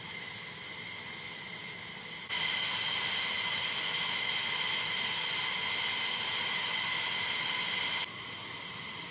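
Steady whine and hiss of jet turbines, with several high steady tones over the rush. It jumps sharply louder about two seconds in and drops back just as suddenly near the end.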